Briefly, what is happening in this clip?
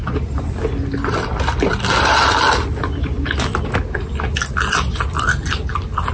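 A person chewing a breaded spicy chicken nugget close to the microphone: many faint crunches and mouth clicks.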